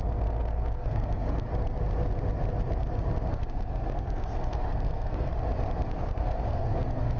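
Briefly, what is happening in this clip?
1995 Chevrolet C/K 1500 pickup heard from inside the cab while driving: steady engine and road noise.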